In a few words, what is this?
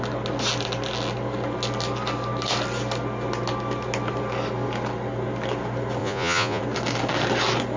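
plastic bag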